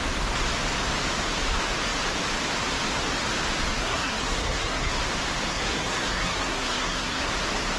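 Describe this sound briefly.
Waterfall plunging into its pool: a steady, even rush of falling water.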